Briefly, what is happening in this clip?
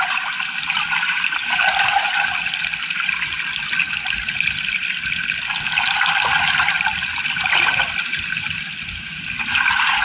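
Water heard from under the surface by a submerged camera.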